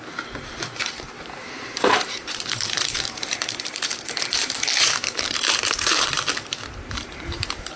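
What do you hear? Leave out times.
Wrapper of a trading card pack being torn open and crinkled by hand.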